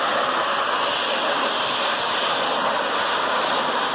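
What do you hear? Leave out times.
Steady rushing noise of a large refinery fire being doused by high-pressure water jets from fire monitors, with no breaks or separate bangs.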